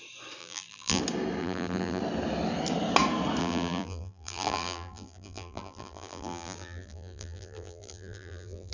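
Wood fire taking hold in the firebox of a Viadrus wood-fired boiler: a rushing hiss for about three seconds, then, from about halfway through, steady crackling and snapping of burning kindling and logs.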